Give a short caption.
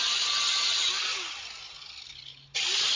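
Electric angle grinder cleaning paint and rust off a steel bar before welding: a steady motor whine with a grinding hiss.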